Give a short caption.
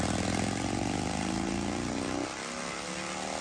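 Harley-Davidson Milwaukee-Eight 121 V-twin of a 2023 CVO Road Glide on a chassis dyno: idling.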